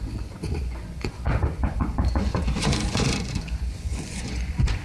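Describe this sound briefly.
Metal feeding tongs clicking and knocking as a feeder mouse is jiggled with them in a snake tank: scattered sharp clicks.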